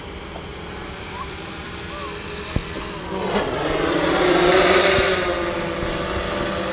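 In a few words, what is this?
drone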